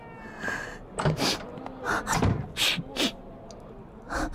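A young woman crying: about ten short, noisy breaths and sobs at uneven intervals, without words.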